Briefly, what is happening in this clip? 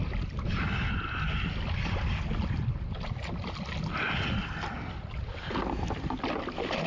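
A hooked redfish thrashing and splashing at the surface beside a kayak, over wind buffeting the microphone and lapping water.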